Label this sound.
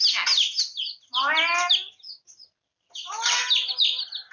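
chick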